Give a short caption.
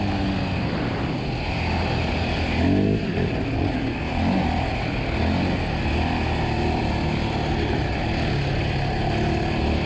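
Yamaha Raptor 700R quad's single-cylinder four-stroke engine, breathing through an aftermarket Monster exhaust, running under throttle while riding, its pitch rising and falling several times as the rider works the throttle.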